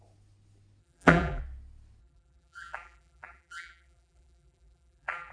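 Carom billiards piqué shot: the steeply raised cue stabs down into the cue ball with one loud, sharp thump about a second in, followed by a few lighter clicks of the balls. A pet cockatiel gives a short chirp about three and a half seconds in.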